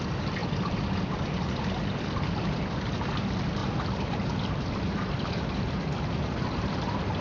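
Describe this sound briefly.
A steady hiss with a trickling sound.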